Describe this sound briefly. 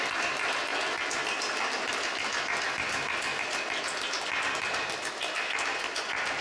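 Audience applauding: a steady, dense patter of hand claps.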